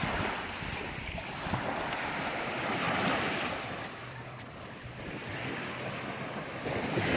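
Waves washing against a jetty, with wind rumbling on the microphone; the wash swells up just after the start, again about three seconds in, and near the end.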